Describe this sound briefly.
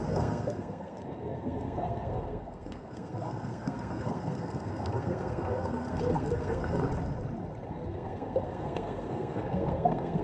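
Underwater ambient noise heard through a GoPro's waterproof housing.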